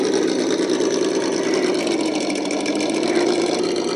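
Radio-controlled scale crawler (RC4WD Trail Finder 2 type) running steadily as it crawls over rocks: the whir of its electric motor and gears mixed with the simulated engine of its onboard sound kit.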